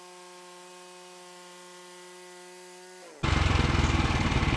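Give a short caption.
Woodland Mills HM126 portable band sawmill's 14 hp engine running steadily.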